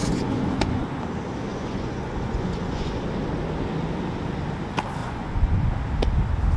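Wind rumbling and buffeting on the microphone, gustier from about five and a half seconds in. A few light, sharp knocks sound over it.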